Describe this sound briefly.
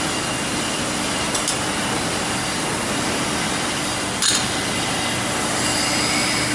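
Steady hiss and hum of a glassworking shop, its gas torches and machinery running, with a few sharp glass clinks.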